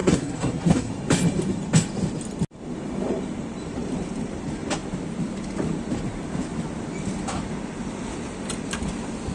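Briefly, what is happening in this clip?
Passenger train running, heard from an open coach doorway.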